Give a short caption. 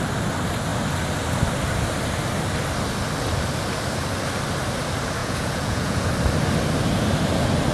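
Steady rush of falling and running water from a waterfall and river, slowly growing louder.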